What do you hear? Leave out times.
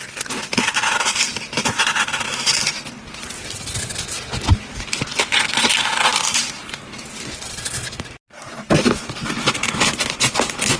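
Powdered laundry detergent being poured and scooped onto clothes in a washing machine drum, with fabric rustling and a gloved hand rubbing the powder into the laundry. It comes in several separate bursts of pouring and scraping with short breaks between them.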